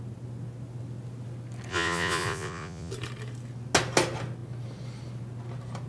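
Copper cocktail shaker tins and strainer set down on the bar top: a ringing metallic clatter about one and a half seconds in, then two sharp knocks about three and a half seconds in. A steady low hum runs underneath.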